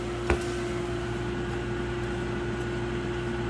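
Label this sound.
machine hum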